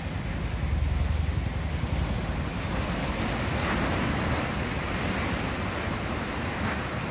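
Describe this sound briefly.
Heavy sea surf breaking over a rocky shore: a continuous wash of churning foam, with a few louder crashes as bigger waves hit the rocks.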